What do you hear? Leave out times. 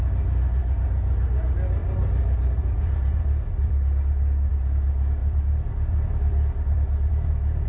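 Tuned car engine running on a chassis dynamometer: a loud, steady deep rumble.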